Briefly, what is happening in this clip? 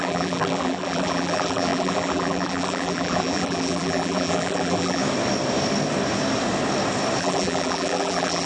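Lockheed C-130 Hercules taxiing.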